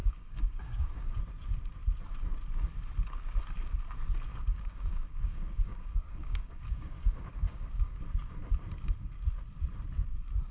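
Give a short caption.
Mountain bike rolling along a dirt singletrack, with tyre noise, scattered small rattles and clicks from the bike, and a steady thin hum. Wind buffets the microphone throughout.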